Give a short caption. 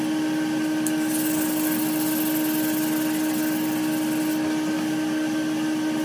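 A steady mechanical hum with one strong low tone and fainter higher tones, unchanging throughout.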